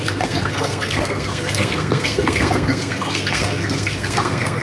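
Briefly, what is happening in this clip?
Tap running into a bathroom sink, with frequent irregular splashes as a man rinses his face with water cupped in his hands.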